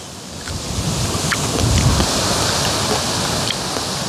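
Wind buffeting the microphone outdoors: a steady rushing noise that swells about half a second in, with a low rumble near the middle.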